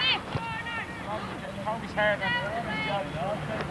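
Distant high-pitched shouts and calls of young players on a football pitch, coming one after another, over a low steady hum.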